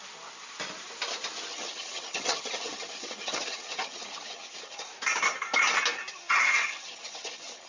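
Metal ladle scraping and clanking against a wok as egg fried rice is stir-fried, the rice sizzling underneath. A run of louder, ringing clangs comes about four and a half to six and a half seconds in.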